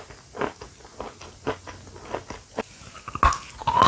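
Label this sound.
chewing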